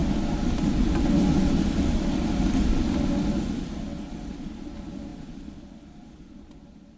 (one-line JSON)
{"title": "old grain mill in Panelia: john grzinich - panelia mill grinding wheel", "date": "2009-08-08 11:34:00", "description": "close up recording of the functioning grinding wheel at work inside the panelia village grain mill", "latitude": "61.23", "longitude": "21.97", "altitude": "38", "timezone": "Europe/Helsinki"}